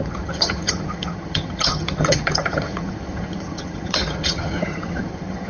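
Small sharp clicks and taps from a DDR4 laptop memory stick being pressed down into its slot, with the two loudest clicks about two seconds in and about four seconds in as the slot's retention clips catch.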